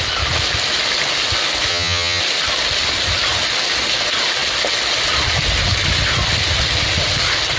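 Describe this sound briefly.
Small waterfall splashing down a mossy rock face into a shallow pool: a steady rush of falling water, with a low rumble coming and going underneath.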